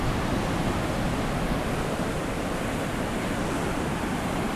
Sound effects > Natural elements and explosions
CapeCoast Ghana Waves2 NK
The immense, powerful sound of strong, crashing waves on Ghana's Cape Coast, where the Gulf Of Guinea - the northernmost part of the tropical Atlantic Ocean - meets the land. This is a similar recording to another file I have uploaded, this one being from a quieter location along the coast. Can be used to perhaps reflect a storm at sea, or the sound of the deep ocean. Recorded on a Tascam DR-05X. 16-bit PCM.
Waves, Current, Atlantic, Sea, Storm, Nature, Strong, Ghana, Water, Field-recording, West-Africa, Gulf, Beach, Natural, Wind, Ocean, Africa, Power